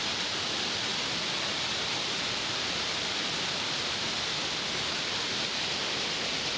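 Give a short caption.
Shallow river water spilling over a low rock ledge in a small cascade: a steady, even rushing hiss that does not change.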